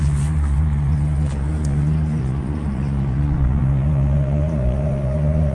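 A steady engine drone: a low hum with a higher tone joining in about three and a half seconds in.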